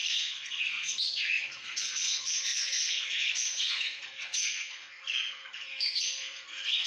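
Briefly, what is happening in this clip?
A flock of budgerigars chattering continuously, many overlapping chirps, warbles and squawks, with a faint steady hum beneath.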